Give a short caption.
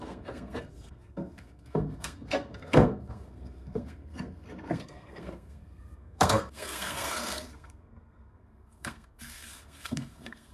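Workbench handling sounds from wooden dresser drawers, steel bar clamps and masking tape.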